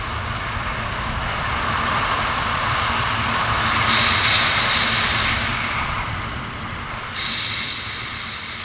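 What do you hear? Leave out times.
Wind rushing over the camera's microphone during a parachute descent under an open canopy, swelling and easing several times.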